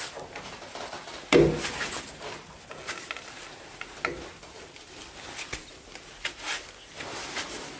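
Gloved hands working a rubber V-belt onto a metal multi-groove lathe pulley, turning the pulley by hand: a sharp knock about one and a half seconds in, then scattered clicks and rubbing as the belt is worked into the groove.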